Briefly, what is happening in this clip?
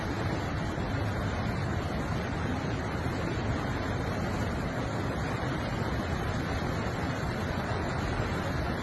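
Floodwater rushing in a fast torrent down a street, a steady loud rush of water without a break.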